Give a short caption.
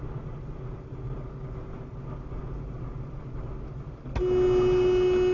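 Steady road and engine rumble of a moving car.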